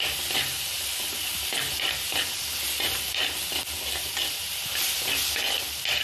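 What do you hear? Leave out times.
Chilli masala sizzling in hot oil in an earthen clay pot, with a spoon stirring it and scraping and tapping against the pot's sides in frequent short strokes.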